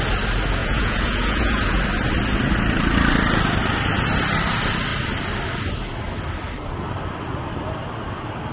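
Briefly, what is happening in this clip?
Road traffic heard from a moving vehicle: a steady rumble of engines and tyres.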